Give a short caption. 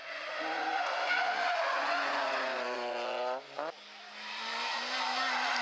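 Rally cars driven flat out through a hairpin bend one after another, their engines revving up and down with gear changes, with tyres squealing as they slide.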